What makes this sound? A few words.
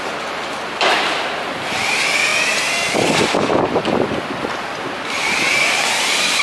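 impact driver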